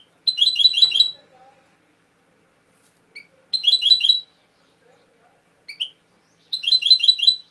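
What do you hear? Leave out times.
European goldfinch singing.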